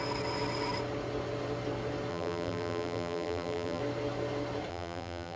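Metal lathe running, with a boring bar boring out a steel shaft coupler: a steady machine hum with a whine. Part of the whine stops about half a second in, and the hum drops off about four and a half seconds in.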